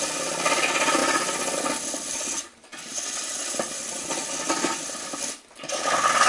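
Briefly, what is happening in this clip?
Sandpaper disc rubbed by hand along a rusty steel machete blade, abrading the rust off.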